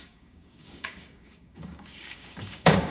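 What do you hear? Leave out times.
Fisher & Paykel dishwasher drawer being pulled out on its slides and lifted off them: a run of rattles, knocks and scrapes.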